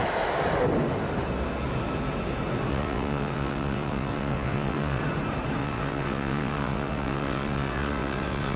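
The tail of a container freight train rumbling past on the rails, cut off abruptly about half a second in. A steady mechanical hum follows.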